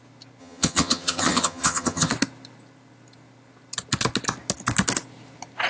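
Typing on a computer keyboard: two quick runs of key clicks with a pause of over a second between them.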